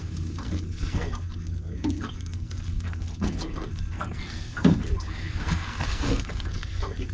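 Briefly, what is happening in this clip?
Water lapping and sloshing against a small boat's hull over a steady low rumble, with short knocks and scrapes as a blue swimmer crab is handled against a plastic crab gauge.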